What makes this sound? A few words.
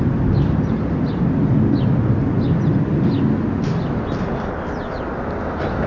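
bird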